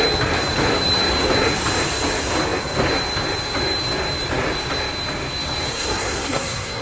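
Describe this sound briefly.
Train rolling slowly past with a steady high wheel squeal over the rumble and clatter of the cars, gradually fading.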